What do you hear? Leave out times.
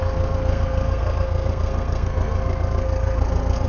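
Case 850B crawler dozer's diesel engine running steadily, heard from the operator's seat.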